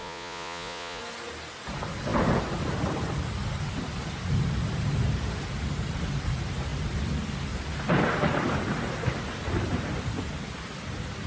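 Steady rain with rumbling thunder, as a soundtrack effect. Two louder thunder cracks stand out, one about two seconds in and a bigger one around seven and a half seconds in.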